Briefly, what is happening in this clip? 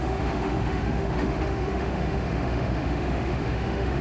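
Kobelco crawler excavator's diesel engine running steadily as the machine works its boom.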